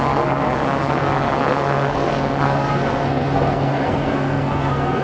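A steady low machine drone over the noise of a large crowd, with scattered voices.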